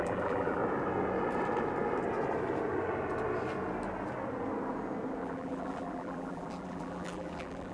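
Aircraft passing overhead: a steady drone with slowly sweeping tones that fades gradually, then cuts off abruptly near the end. A few faint clicks sound over it.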